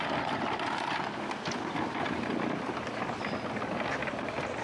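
Wheeled plastic trash can rolling over asphalt: a rattling clatter of small knocks, loudest in the first second or so as it passes close, then fading.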